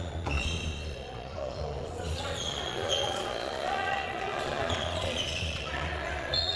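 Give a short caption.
Basketball being dribbled on a hardwood gym floor, with sneakers squeaking and players calling out, echoing in a large hall.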